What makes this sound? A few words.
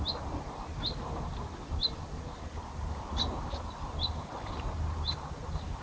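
bird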